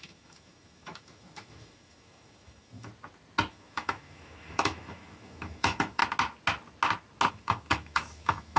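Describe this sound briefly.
Small screwdriver driving screws back into a laptop's plastic bottom cover.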